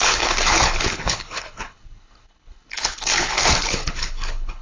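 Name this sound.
card pack wrapper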